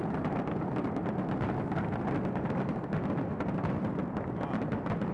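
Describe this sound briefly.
Fireworks barrage: many shells bursting in quick succession, their booms and crackles running together into a continuous rumble.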